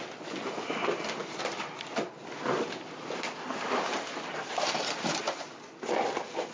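Cardboard shipping box being ripped open by hand: a run of irregular tearing, scraping and rustling noises with several sharp rips.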